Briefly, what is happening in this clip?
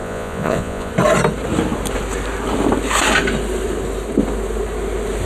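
Honey bee swarm buzzing as it is brushed off its comb onto a sheet, with scattered sharp knocks and scrapes from the work inside the wooden barrel.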